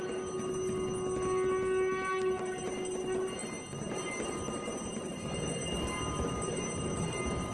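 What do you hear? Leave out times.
Aarti worship sounds.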